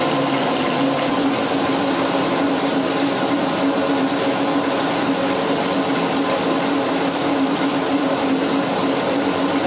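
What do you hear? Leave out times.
AFS hot needle perforator running with plastic film feeding through its rollers: a loud, steady machine whirr with a constant hum.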